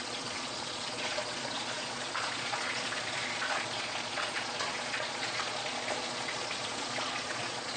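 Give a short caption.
Small silago whiting deep-frying in hot palm oil in a wok: a steady crackling sizzle.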